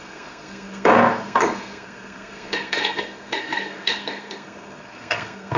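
Small glass spice jar with a metal lid being opened and handled on a wooden cutting board. A sharp knock comes about a second in, then a string of light clicks and clinks.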